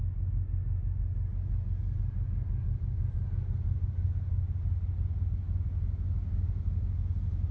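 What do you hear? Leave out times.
Steady low rumble of wind buffeting the microphone on the open deck of a container ship at sea, flickering rapidly in loudness.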